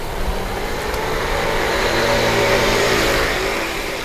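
A car driving past on the street: engine hum and tyre noise build up, peak in the middle, and fade away near the end.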